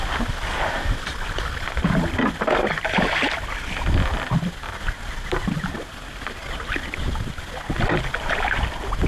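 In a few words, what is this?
fish splashing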